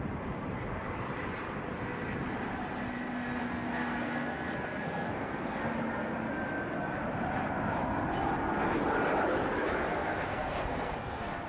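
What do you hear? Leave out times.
Boeing 737-300 freighter's CFM56 turbofan engines on landing approach: a jet rumble with a thin fan whine that slides slightly down in pitch.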